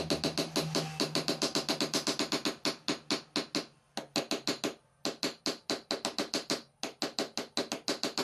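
Rapid, even ratchet-like clicking, about eight clicks a second, in several runs broken by short pauses.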